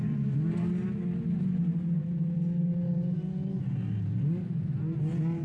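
Autocross racing cars' engines revving hard on a dirt track, the pitch climbing and dropping again and again as several cars race past.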